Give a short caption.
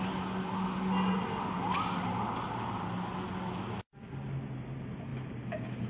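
Workshop background with a steady low machine hum.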